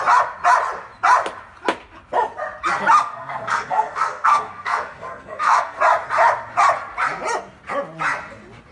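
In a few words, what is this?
dog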